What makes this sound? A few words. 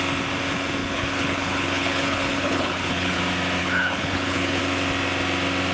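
tractor engine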